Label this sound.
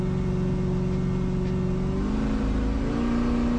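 pickup truck engine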